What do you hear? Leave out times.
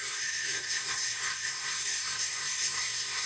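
Angle grinder with an abrasive disc grinding the edge of a clamped brass plate.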